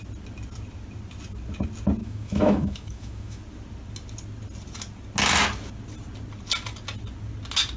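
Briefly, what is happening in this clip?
A small hand tool working on machine screws that are too long: quiet metal handling clicks.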